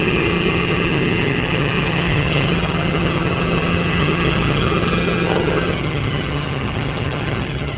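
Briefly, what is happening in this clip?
2015 Kalmar Ottawa yard truck's diesel engine running steadily.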